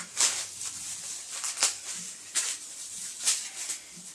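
Thin plastic shopping bag crinkling and rustling in short irregular bursts as it is pulled and stretched on over the body.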